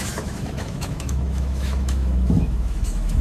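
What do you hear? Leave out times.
Hand handling on a tabletop: a brief rustle, like a sheet of paper, and a few light knocks as a twisted-wire tree is handled and set down, over a low steady hum.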